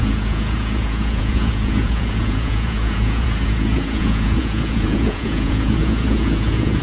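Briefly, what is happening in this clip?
Boat motor running steadily.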